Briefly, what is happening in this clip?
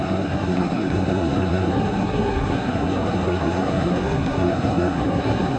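Kubota DC-105X combine harvester's diesel engine running steadily under load as the machine cuts and threshes standing rice, a loud, even drone that holds without change.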